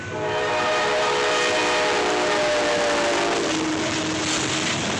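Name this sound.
train horn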